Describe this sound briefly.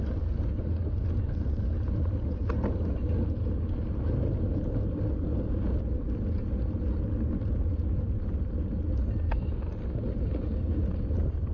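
Steady low wind rumble on the microphone of a camera mounted on a mountain bike being ridden on a beach, with a few sharp clicks or knocks now and then.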